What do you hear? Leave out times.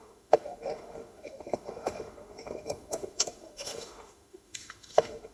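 Camera handling noise.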